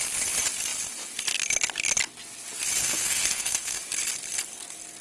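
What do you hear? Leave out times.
Vacuum cleaner running in repeated back-and-forth strokes.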